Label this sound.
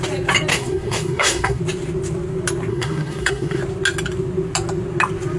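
clinks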